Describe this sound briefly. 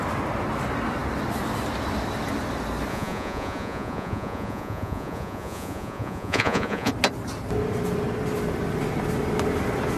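Steady street noise with passing traffic around a food stall.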